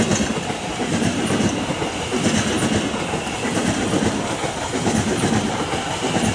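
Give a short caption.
Electric passenger trains running past on the main line, wheels rolling over the rails with a clickety-clack and a thin steady high whine.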